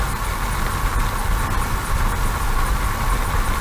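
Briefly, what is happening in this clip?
Car driving slowly over a rough, patched asphalt road, heard from inside the cabin: a steady engine and road rumble with a few short knocks from bumps.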